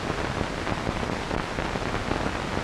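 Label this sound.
static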